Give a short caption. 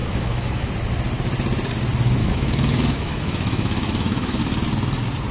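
Street traffic: the engines of passing cars and motorbikes making a steady low hum.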